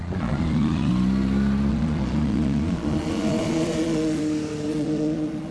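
1999 Kawasaki ZRX400 II's inline-four, breathing through a BEET aftermarket exhaust, pulling away and accelerating with the revs climbing. The revs drop sharply about two and a half seconds in at an upshift, then climb again as the bike rides off.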